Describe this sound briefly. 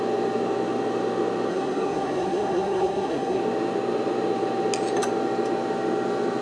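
Singer 241-12 industrial sewing machine's motor humming steadily while not stitching.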